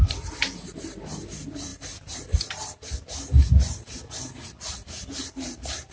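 Rolling pin rolling a stuffed paratha flat on a counter: faint rubbing of the pin over the dough, with a few soft knocks.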